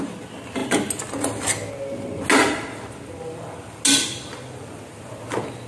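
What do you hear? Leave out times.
A metal spoon clinking and scraping against an aluminium pot as pieces of braised pork are turned in the sauce: about ten sharp knocks at uneven intervals.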